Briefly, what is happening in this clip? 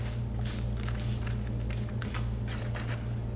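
Fast-food paper wrapper crackling and crinkling in a series of short sharp clicks as fries are picked from it, the first the loudest, over a steady low hum.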